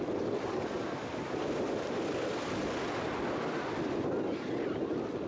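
Steady wind buffeting the microphone over the wash of small waves in shallow sea water.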